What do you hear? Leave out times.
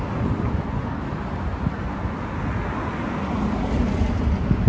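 Street traffic: a vehicle passing, its rumble swelling and fading.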